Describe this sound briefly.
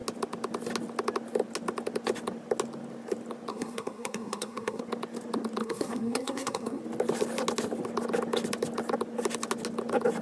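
Clear disc-tip stylus tapping and scratching on a tablet's glass screen while drawing.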